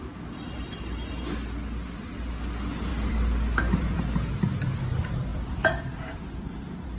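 Metal spoon scooping cooked rice out of a ceramic rice pot into a small porcelain bowl, with scraping and a few light clinks of metal on ceramic; the sharpest clink comes just under six seconds in.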